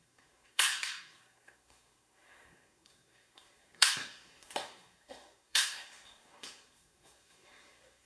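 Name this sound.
impacts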